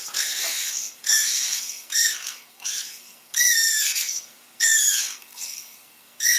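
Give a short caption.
Throttle servo of a Traxxas nitro R/C truck whirring as it swings the throttle linkage back and forth between forward and reverse.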